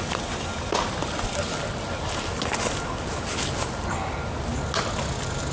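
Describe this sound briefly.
Sharp smacks of a baseball into a leather fielding glove during a game of catch.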